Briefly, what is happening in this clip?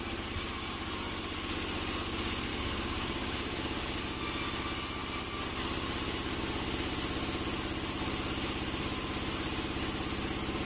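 Log sawmill running steadily as pine logs are sawn, a constant machine drone with a steady hum that does not let up.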